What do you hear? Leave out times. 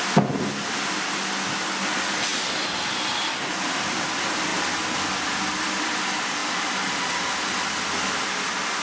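Sawmill log carriage running a squared log past the headsaw: a steady mechanical din of the saw and carriage.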